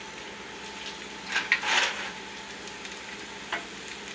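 Steak sizzling in a hot frying pan: a steady low hiss of fat frying, with a short burst of louder spits about two seconds in and a single pop later.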